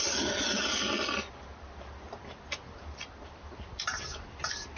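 A person slurping ramen, a hissing, gurgling slurp lasting about a second and a half, followed by a few light clicks near the end.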